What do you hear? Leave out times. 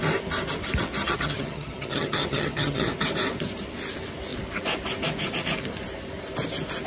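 Wooden barbecue skewer scratching short lines through oil pastel and black watercolor dye on paper.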